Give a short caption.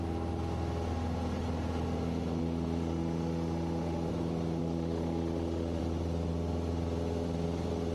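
Cessna 150's four-cylinder Continental O-200 engine and propeller, heard from inside the cockpit, running steadily at high power on the takeoff roll.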